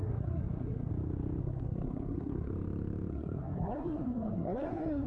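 Suzuki GSX-S 1000's inline-four engine breathing through an aftermarket Two Brothers exhaust. It runs steadily at first, then from about three and a half seconds in it is revved again and again, each rev climbing sharply and dropping back.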